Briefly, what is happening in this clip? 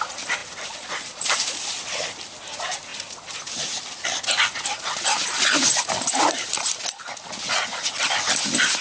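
A boxer and a cattle dog mix playing: dog breathing and play noises mixed with paws scuffling on sand, in many short, irregular sounds.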